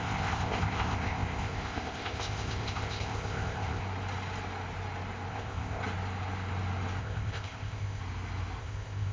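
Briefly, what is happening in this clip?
Heavy diesel engine of earthmoving machinery running with a steady low drone.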